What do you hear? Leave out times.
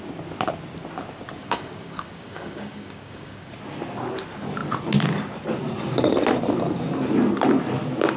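A person biting and chewing pieces of hard baked clay close to the microphone.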